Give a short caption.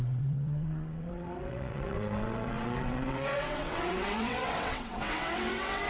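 Ferrari F430's V8 heard from inside the cabin, accelerating hard through the gears.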